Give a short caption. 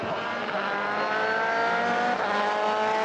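Citroën DS3 WRC rally car's turbocharged 1.6-litre four-cylinder engine accelerating hard, its note rising through the revs.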